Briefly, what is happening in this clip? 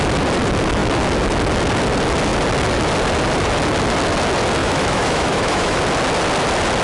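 Rally car driven at speed on a special stage, heard from an onboard camera: a loud, steady wash of engine and road noise with no clear pitch.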